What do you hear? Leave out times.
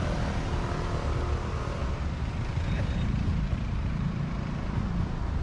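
Busy city street ambience: the steady rumble of road traffic passing.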